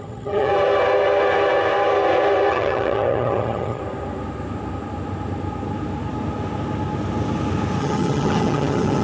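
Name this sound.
train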